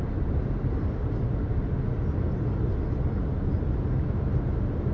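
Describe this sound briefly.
2022 Jeep Compass Latitude driving at a steady pace: a continuous low rumble of road and engine noise with no changes in level.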